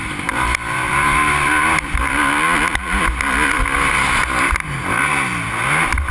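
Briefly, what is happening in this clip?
Yamaha motocross bike engine revving up and falling off over and over as it is ridden hard round a dirt track, heard through a helmet-mounted GoPro. Frequent short knocks throughout.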